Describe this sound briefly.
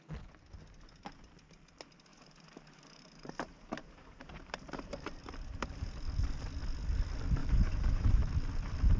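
Mountain bike rolling down a rocky dirt singletrack, with scattered clicks and rattles from the bike and stones.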